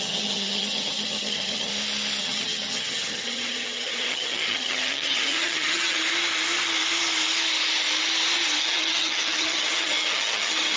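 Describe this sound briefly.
Diesel pickup truck pulling a weight-transfer sled at full throttle, its engine running hard at high rpm.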